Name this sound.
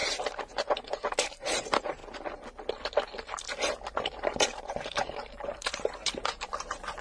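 chewing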